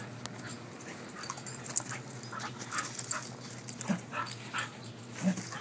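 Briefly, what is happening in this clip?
A terrier making its play noises while running with its toys.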